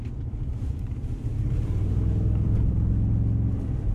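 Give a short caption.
2017 Ford F-150 pickup's engine heard from inside the cab while driving, with road and wind noise.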